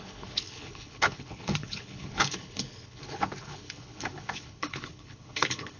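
Hands handling a plastic RC transmitter case, making irregular light clicks and taps.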